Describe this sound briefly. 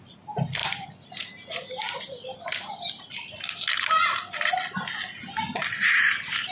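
Light clicks and clatter of hard plastic toy-vehicle parts being handled and pried apart, with birds chirping in the background.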